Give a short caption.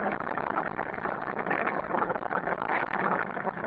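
A dog-pulled wheeled rig rolling fast over a rough dirt track: a steady rumble of wheels on gravel and dirt, full of irregular crackles and rattles.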